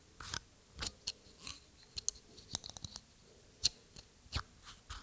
Sound effects > Other mechanisms, engines, machines
oven button press
Oven buttons being pushed
oven, plastic, button, mechanical